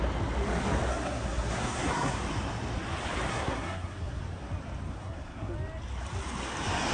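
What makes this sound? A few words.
waves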